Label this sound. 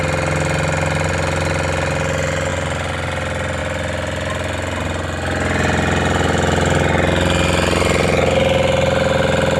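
boat engine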